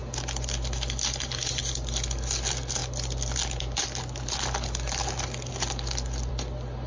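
Foil Yu-Gi-Oh! booster-pack wrapper crinkling and tearing as it is ripped open by hand, a rapid run of crackles that stops about two-thirds of the way through. A steady low air-conditioner hum runs underneath.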